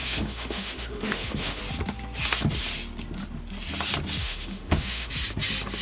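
A hand rubbing and smoothing a freshly glued sheet of white paper down onto a sketchbook's cover and spine, in repeated quick strokes of dry paper friction. The strokes come in clusters, with a short lull in the middle.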